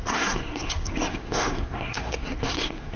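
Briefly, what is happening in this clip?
A man eating instant ramen noodles, slurping them up and chewing noisily.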